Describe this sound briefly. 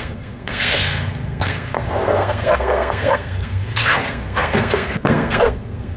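Cardboard and paper handled by hand while a shipping box is unpacked: a run of rubbing, scraping and rustling.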